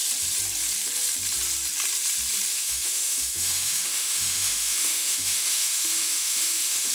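Small tilapia fish sizzling steadily in hot oil in a wok while they fry. A metal spatula knocks and scrapes now and then as the fish are turned, mostly in the first half.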